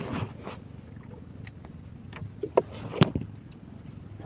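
Scattered light clicks and knocks of handling aboard a small outrigger fishing boat, with two sharper knocks about three seconds in, over a faint low noise of sea and wind.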